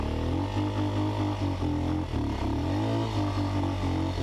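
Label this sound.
motorcycle engine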